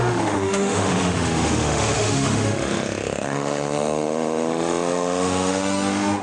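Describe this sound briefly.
Classic racing sidecar outfits at racing speed, engines revving hard, passing close by one after another, the engine note dropping in pitch as each goes past.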